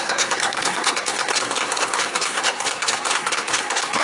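Audience clapping in a fast, even patter, then a single sharp .22 sport pistol shot near the end.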